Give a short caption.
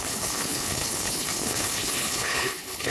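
Tempering spices (cumin, mustard seeds, green chilli) sizzling in hot oil in a pan while being stirred.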